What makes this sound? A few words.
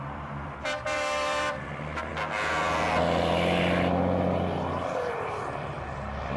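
truck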